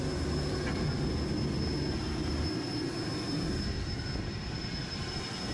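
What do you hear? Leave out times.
Airport apron noise: a continuous rushing rumble with a thin, steady high-pitched whine over it, as from aircraft or ground machinery running nearby.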